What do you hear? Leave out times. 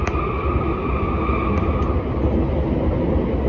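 Running noise of an Odakyu MSE 60000-series Romancecar heard inside a passenger car in a subway tunnel: a steady rumble of wheels and track.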